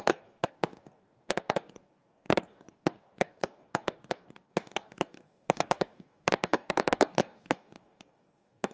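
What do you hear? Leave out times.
Fireworks display.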